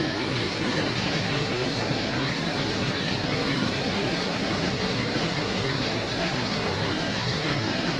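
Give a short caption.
Rushing white water of a shallow rocky stream cascading over stone steps: a steady, unbroken roar of water.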